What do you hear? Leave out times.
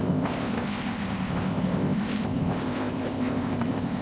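Motorcycle engine under a rider's camera, with wind noise on the microphone.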